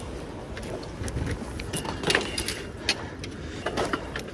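Metal clanks and knocks from an old bicycle being hauled in and handled after being pulled up with a fishing magnet, the loudest a little under two and a half seconds in, over steady low background noise.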